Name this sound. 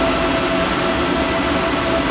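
room hum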